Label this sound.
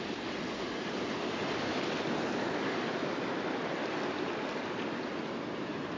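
ocean surf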